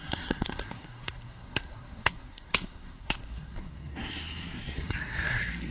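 Pomegranate rind cracking and tearing as the fruit is pulled open by hand: a run of sharp separate snaps and crackles over the first few seconds. A steady low rumble runs underneath and grows stronger near the end.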